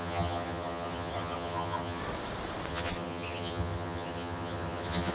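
Mallard hen and ducklings giving faint, short calls. A couple of sharp clicks come about two and a half seconds in.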